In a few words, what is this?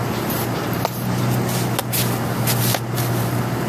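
baseball glove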